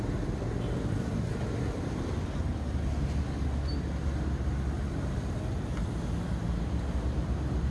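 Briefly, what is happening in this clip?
Steady low rumbling street background noise, with no single event standing out.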